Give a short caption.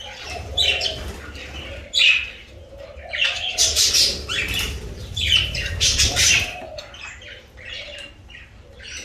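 A flock of budgerigars chattering and chirping in quick, overlapping warbles, with bursts of wing flapping as birds flutter about the cage.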